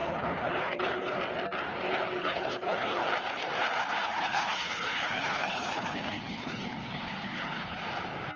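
F-15C Eagle fighter jet's twin turbofan engines in a low flyby: loud, continuous jet noise whose pitch falls as the jet passes and climbs away.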